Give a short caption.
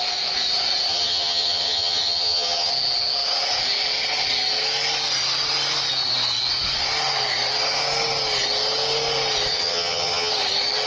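Electric angle grinder with a hoof-trimming disc running at speed on a cow's hoof.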